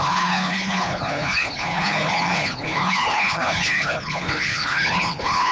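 A flock of domestic geese honking without pause, many calls overlapping each other.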